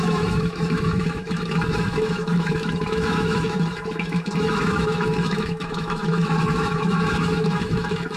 Recording of water pool machine in Saint Nicolai Park.
Recorded with Sony PCM D100